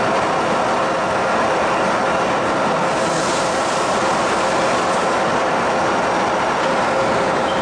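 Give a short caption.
Lagun FTV-4 knee mill running: a steady mechanical drone with a constant whine.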